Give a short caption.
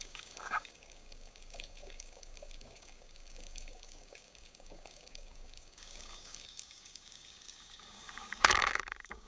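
Underwater ambience during a spearfishing dive: a steady water hiss broken by several sharp clicks and knocks.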